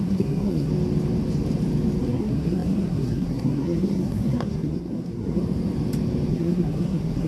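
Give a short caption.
Steady cabin noise inside a jet airliner taxiing on the ground.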